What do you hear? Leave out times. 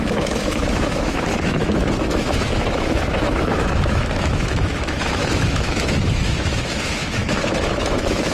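Onboard sound of a mountain bike riding down a dirt forest trail: wind rushing over the camera microphone, with tyres rolling over dirt and leaves and frequent knocks and rattles from the bike over bumps.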